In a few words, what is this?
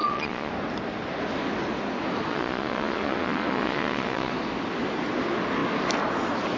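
road traffic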